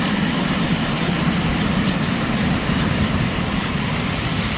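Steady low rumble and rush of water pouring over a spillway dam, even throughout.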